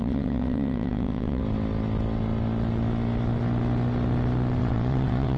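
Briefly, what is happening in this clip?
Sport motorcycle with an aftermarket exhaust pulling away under acceleration.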